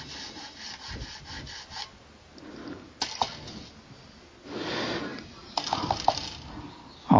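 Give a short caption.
Nut file rasping back and forth in a bass guitar's nut slot, in short runs of quick strokes with pauses between, deepening a slot that is still too high.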